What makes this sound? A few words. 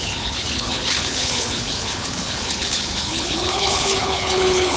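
elephant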